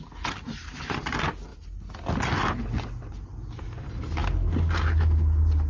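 Paper pages of a paperback picture book being turned and smoothed by hand: a run of short papery rustles and swishes. A low hum comes in for the last second and a half.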